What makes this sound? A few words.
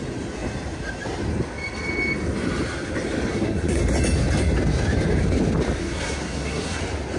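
freight train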